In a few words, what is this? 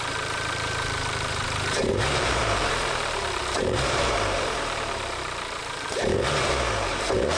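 car engine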